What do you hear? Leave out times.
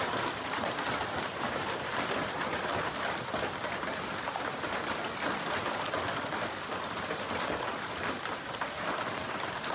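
Heavy hail pelting a pickup truck, plastic wheelie-bin lids and the ground.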